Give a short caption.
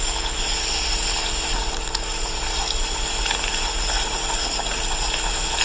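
Night insect chorus over a grassy field: a steady high hiss, with people moving through tall grass and a low steady hum underneath.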